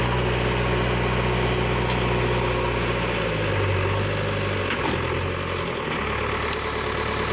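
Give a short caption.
JCB backhoe loader's diesel engine running as the machine works its front loader bucket, the engine note stepping up and down as the revs change.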